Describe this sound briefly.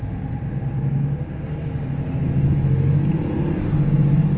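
Mercedes-Benz O530 Citaro Facelift city bus heard from inside the passenger cabin.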